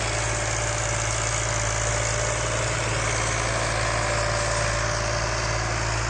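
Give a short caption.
New Holland Ghazi 55 hp diesel tractor engine running steadily under load while pulling a cultivator through the field.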